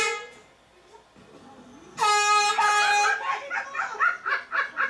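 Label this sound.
air horn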